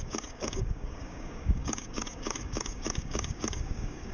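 Quick, regular swishing footsteps of someone hurrying through grass, about three steps a second, in two runs with a pause of about a second between them. Wind rumbles on the microphone beneath.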